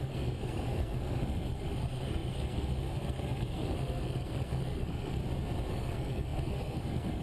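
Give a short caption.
Steady, loud rumbling rush of airflow in a glider's cockpit during a low approach to an emergency field landing.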